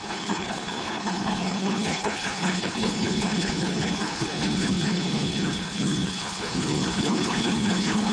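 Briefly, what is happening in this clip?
GWR 5205-class 2-8-0 tank locomotive no. 5224, in steam, approaching with a train and growing louder as it nears, with an uneven rhythmic pulsing, rapid knocking and a steady high-pitched tone over it. This is the strange noise 5224 made in steam, for which the owner had no explanation.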